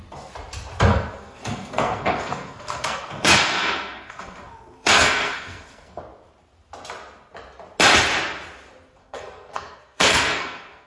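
Pneumatic nail gun firing four sharp shots a couple of seconds apart, nailing crown molding to the wall, each shot followed by a brief hiss of air. Softer knocks come first as the molding is pressed into place.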